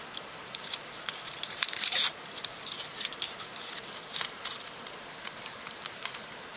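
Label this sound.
foil wrapper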